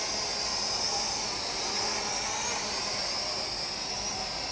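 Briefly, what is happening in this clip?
LMRC LM06 small drone with stacked under-and-over propellers buzzing in flight, its high prop whine wavering up and down in pitch as it is flown, over a low wind rumble.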